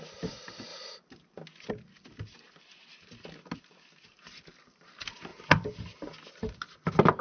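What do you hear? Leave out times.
Hand tools working on a copper water pipe: irregular clicks, scrapes and knocks of metal on metal, with two sharper clanks late on.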